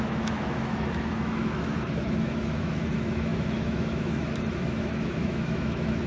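A steady mechanical hum with a constant low drone, unchanging throughout.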